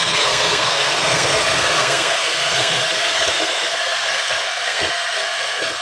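Orange Crush ground fountain fireworks spraying sparks with a loud, steady hiss, easing off slightly near the end.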